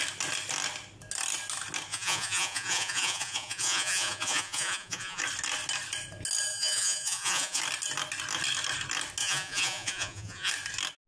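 Metal spoon stirring thick yogurt marinade in a glass bowl, with quick, irregular clinks and scrapes of the spoon against the glass. The sound cuts off abruptly shortly before the end.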